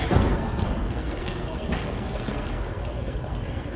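Three karateka moving through a kata in unison, their bare feet landing and sliding on a foam competition mat and their gi sleeves snapping. A single dull thud sounds about a third of a second in, and a lighter click near two seconds.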